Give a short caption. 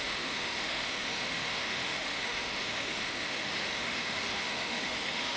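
Large band sawmill running steadily: a constant, even machine noise with a high hum.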